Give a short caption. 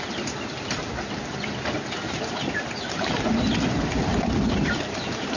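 Poultry clucking and small birds chirping, with a few light knocks.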